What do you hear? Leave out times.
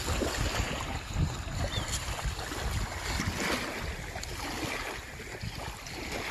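Wind gusting on the microphone over small waves lapping on a shore.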